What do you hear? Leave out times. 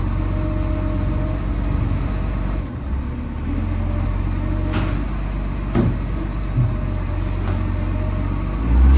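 Diesel engine of an Iveco side-loader garbage truck running steadily as the truck creeps closer.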